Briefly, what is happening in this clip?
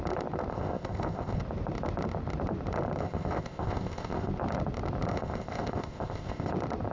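A train running at speed, heard from on board: a steady rumble of wheels on rail with a rush of air.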